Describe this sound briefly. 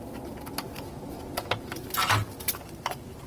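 Workshop assembly sounds.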